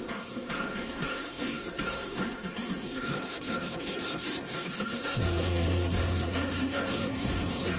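Hand sanding of a freshly painted boat hull with a fine Scotch-Brite abrasive pad and sandpaper on a sanding block: quick back-and-forth scuffing strokes, denibbing dust and roller fluff from the new topcoat.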